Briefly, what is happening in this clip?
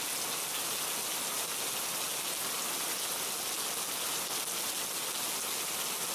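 Steady hiss of rain.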